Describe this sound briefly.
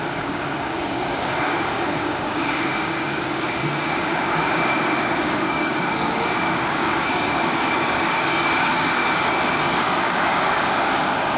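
Jet airliner engines running at taxi power.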